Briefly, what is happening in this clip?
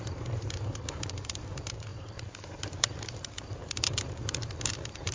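Wood campfire crackling with frequent sharp pops over a low rumble, with a few faint bird calls and a steady faint chirring of crickets behind.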